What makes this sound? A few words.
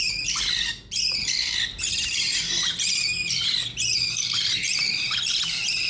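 budgerigar chick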